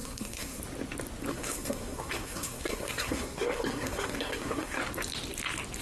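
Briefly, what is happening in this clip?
A person chewing and biting into roast chicken, with wet mouth sounds and irregular sharp clicks throughout.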